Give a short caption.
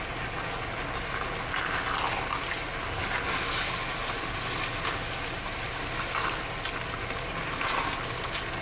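Vegetables and chicken bubbling on high heat in a milky, cornstarch-thickened sauce with added water, a steady hiss broken by occasional short clicks and scrapes of stirring.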